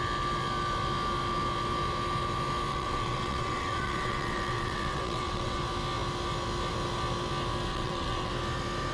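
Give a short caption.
Air-conditioner condenser of a 4-ton R-410A system running.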